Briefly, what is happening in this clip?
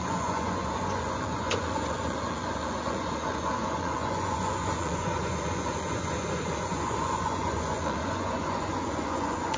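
Ernault Somua HN500 x 1500 parallel lathe running, with the steady machine noise of its gearing and carriage feed.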